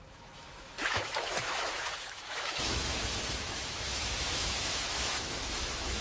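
Water splashing about a second in, then a steady rush of moving water with a low rumble underneath.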